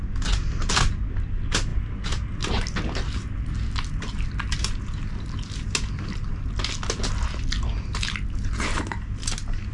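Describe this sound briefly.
People chewing and eating fish curry with rice close to the microphone: many short, irregular mouth clicks over a steady low hum.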